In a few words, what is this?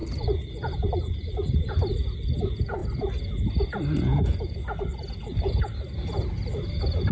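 frogs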